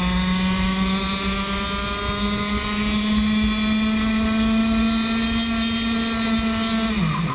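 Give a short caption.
Two-stroke racing kart engine heard from the driver's seat at race pace.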